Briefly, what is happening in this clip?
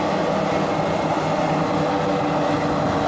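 Thundercat racing powerboats' outboard engines running hard at high revs as the boats race past, a steady, wavering engine note from several boats together.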